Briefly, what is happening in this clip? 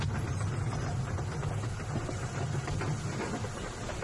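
A small rail trolley running along its track, a steady low rumble with rattling clicks.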